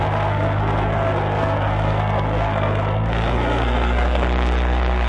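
International Harvester 240 tractor's engine running loud and close while the tractor is driven. Its note drops about three seconds in and then rises a little.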